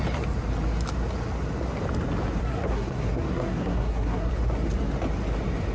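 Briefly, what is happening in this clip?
Jeep driving slowly over a rocky dirt trail, heard from inside the cab: a steady low engine and drivetrain rumble with scattered small clicks and knocks from stones and loose rattles.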